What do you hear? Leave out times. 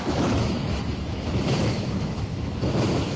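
Intermodal freight train's container well cars rolling past at close range: a loud, heavy rumble of steel wheels on rail.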